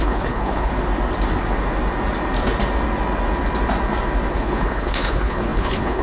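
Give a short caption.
Scattered clicking of a computer mouse and keyboard, about a dozen sharp clicks at irregular intervals.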